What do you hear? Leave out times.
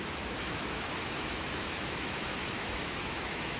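Steady rush of falling water from a waterfall.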